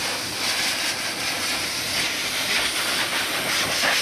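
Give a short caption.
Dog blow dryer running: a steady hiss of rushing air from its hose nozzle as it is worked over a wet sheep's fleece, swelling and easing a little as the nozzle moves.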